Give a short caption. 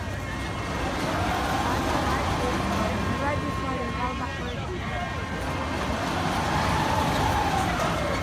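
Fairground loop swing ride running.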